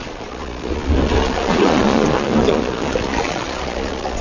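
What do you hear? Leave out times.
Sea surf washing against shoreline rocks.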